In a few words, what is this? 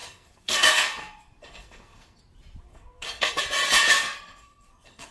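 metal pipes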